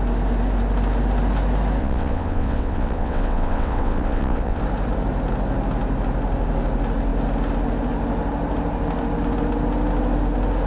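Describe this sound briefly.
Diesel MAZ city bus heard from inside while driving: a steady low engine drone with road noise and a faint high whine.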